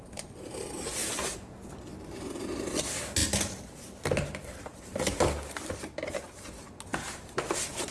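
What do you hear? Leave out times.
Hands unpacking a cardboard parcel: bubble wrap and plastic packaging crinkling and rustling, with irregular crackles as cardboard flaps and wrapping are handled.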